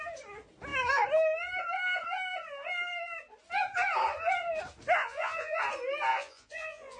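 A husky howling and 'talking' in a string of long calls that waver up and down in pitch, separated by short breaks. The longest call lasts about two and a half seconds.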